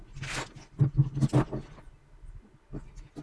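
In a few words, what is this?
metal parts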